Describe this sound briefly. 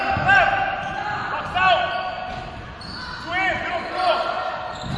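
Basketball bouncing on a hardwood gym floor, with players' and spectators' voices echoing in the gym.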